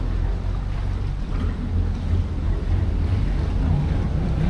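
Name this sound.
boat engine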